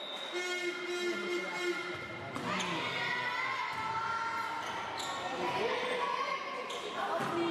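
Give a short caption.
A handball bouncing on a sports hall floor as players dribble, heard through shouting voices that echo in the large hall.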